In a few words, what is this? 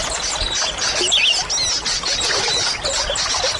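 bulbul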